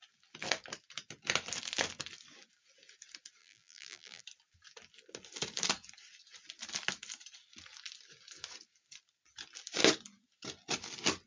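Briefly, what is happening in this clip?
Black plastic parcel wrapping and duct tape being cut with a blade and torn open by hand: irregular bursts of tearing and crinkling plastic with quieter rustling between.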